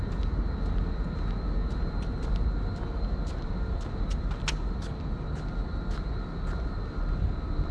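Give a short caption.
Outdoor background noise.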